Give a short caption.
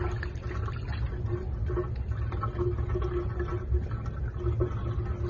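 Water running and churning in a filled bathtub, a dense steady rush with a constant hum underneath.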